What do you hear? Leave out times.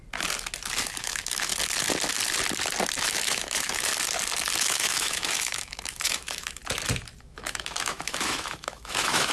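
Plastic snack bags crinkling loudly as a hand squeezes and crushes them, breaking up the crispy snacks inside.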